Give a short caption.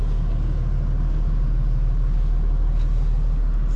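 A passenger ferry's engine running, a steady low drone with a deep, even hum.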